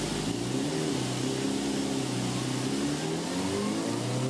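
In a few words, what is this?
race car engine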